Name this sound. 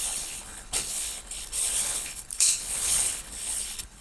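clicks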